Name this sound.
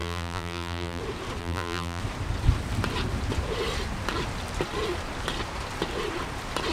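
frying food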